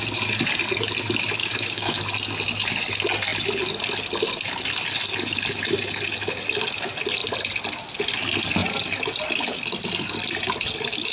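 Grape juice trickling and splashing into a bucket as it runs from a trodden sack of crushed grapes, a steady watery hiss with a few small knocks.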